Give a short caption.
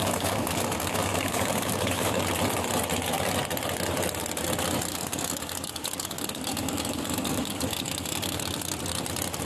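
Altered-class drag car's engine running loud at the starting line.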